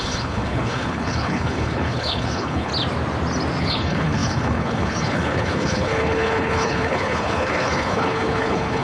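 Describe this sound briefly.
City traffic noise.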